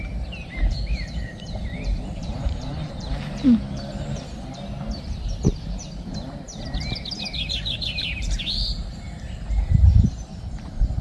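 Small birds chirping over and over, with a fast trilling run of notes a little past halfway, over a steady low rumble that swells near the end.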